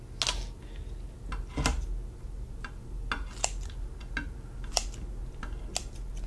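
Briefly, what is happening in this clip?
Kitchen scissors snipping and cracking through a cooked lobster's shell.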